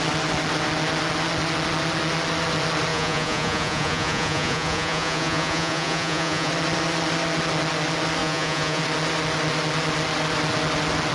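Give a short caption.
Multirotor drone's motors and propellers whirring steadily.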